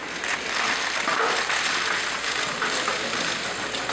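Many press camera shutters clicking irregularly over the shuffle and rustle of a packed press crowd, with the loudest burst of clicks about one and a half seconds in.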